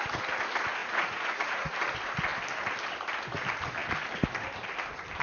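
Audience applauding in a hall, many hands clapping, with a brief voiced cheer at the start; the applause slowly dies down toward the end.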